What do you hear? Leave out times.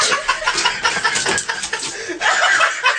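A person laughing and snickering in short bursts.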